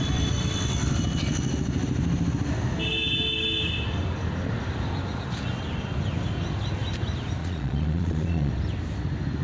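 Street traffic noise: a motor vehicle engine runs close by with a steady low rumble, and a horn sounds briefly about three seconds in.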